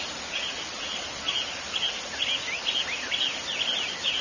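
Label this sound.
insects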